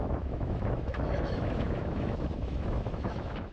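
Wind blasting the microphone over water rushing along the hull of a small fishing boat under way. The noise cuts off abruptly near the end.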